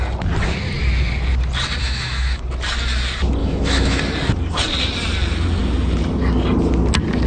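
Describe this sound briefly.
Wind buffeting the camera microphone, a fluttering low rumble.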